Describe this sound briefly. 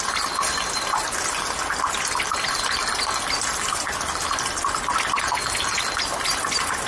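Water dripping and trickling from a gutter: a steady splashy trickle with many quick, irregular drips.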